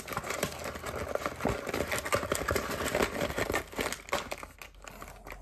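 Plastic wrapping on a trading-card hobby box crinkling and tearing as the box is opened: a busy run of sharp crackles, with louder snaps about two and a half and four and a half seconds in, getting quieter near the end.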